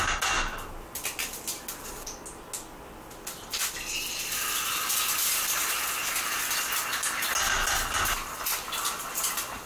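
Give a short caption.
Eggs cracked against a frying pan.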